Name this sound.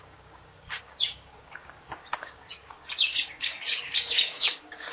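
bird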